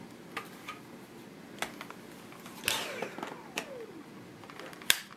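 Plastic clicks and knocks of Dyson V8 cordless vacuum attachments being handled as the extension wand is taken off and the dusting brush fitted. A scraping slide comes about two and a half seconds in, and one sharp click comes near the end.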